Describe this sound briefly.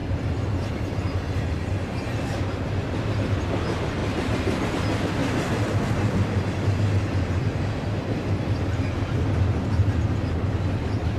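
Double-stack intermodal freight train rolling past, its container-laden well cars making a steady, loud rumble of steel wheels on the rails.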